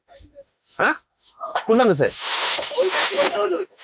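A voice: a brief call about a second in, then talking from about two seconds in, with a breathy hiss over it.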